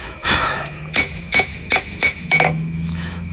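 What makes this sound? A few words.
hammer on anvil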